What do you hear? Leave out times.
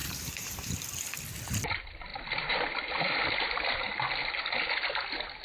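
Irregular splashing and sloshing of shallow lake water as a hooked rohu thrashes at the surface and a man wades around it, handling the line.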